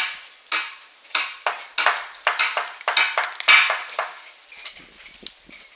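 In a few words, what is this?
wood striking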